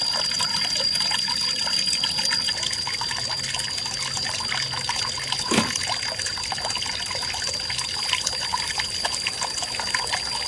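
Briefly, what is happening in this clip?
Water running and splashing steadily, with a few sharp knocks and a steady high thin tone behind it.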